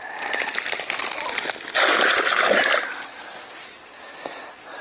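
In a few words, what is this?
rustling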